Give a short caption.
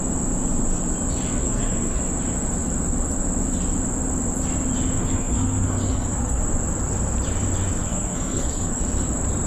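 Insect chorus: a steady high-pitched drone with short chirps flickering through it, over a low steady rumble.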